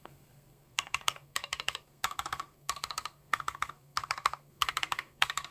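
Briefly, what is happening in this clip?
Fast, continuous typing on a mechanical keyboard with lubed linear Vortex Frankenswitches on an aluminium top-mount plate, under PBT Cherry-profile keycaps.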